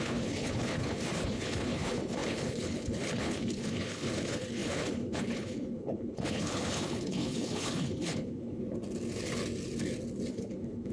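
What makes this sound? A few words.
plastic wrap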